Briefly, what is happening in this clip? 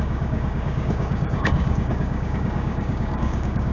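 A sailing yacht's inboard engine idling steadily with an even low beat while the boat lies alongside a harbour wall.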